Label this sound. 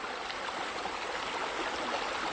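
water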